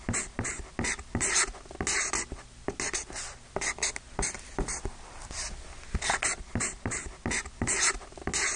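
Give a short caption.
Dry-erase marker drawing on a whiteboard: a long run of short strokes and sharp taps of the marker tip.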